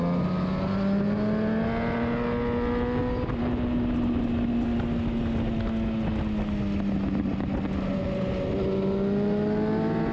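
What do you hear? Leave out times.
Motorcycle engine running hard on a race track, heard from on the bike.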